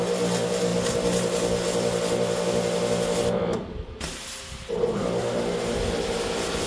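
Kärcher K1900 electric pressure washer running: a steady motor-and-pump hum with the hiss of water spraying from the gun, while it is still building up pressure. It cuts out about three and a half seconds in and starts again about a second later.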